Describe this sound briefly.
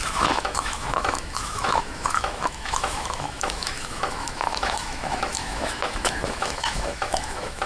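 Close-up crunching and chewing of pieces of baked clay pot, with many sharp, irregular cracks as the fired clay is bitten and ground between the teeth.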